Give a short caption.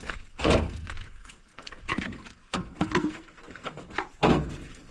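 Hollow concrete blocks being handled and set down off a pickup's tailgate.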